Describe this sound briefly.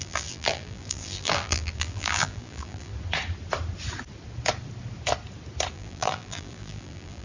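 Soft, buttery slime that feels like it has Daiso clay in it, being poked, pressed and folded by hand, giving irregular sharp clicks and pops.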